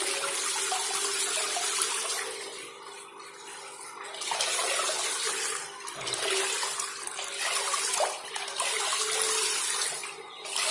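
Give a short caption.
Homemade bell fountain nozzle throwing a sheet of water that splashes onto a pond surface, a steady spraying hiss that swells and dips as the nozzle is moved. Under it runs a faint steady hum from the pump's 775 DC motor.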